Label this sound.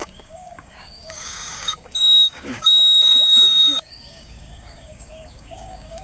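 hiss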